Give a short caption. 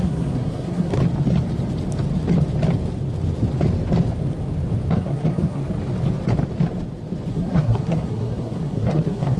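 Water from a car wash spraying and drumming on a car, a steady rain-like rush over a low rumble, with sharper spatters and ticks in the later part.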